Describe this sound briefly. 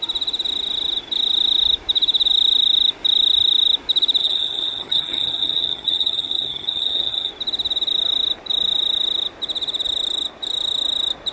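A cricket singing.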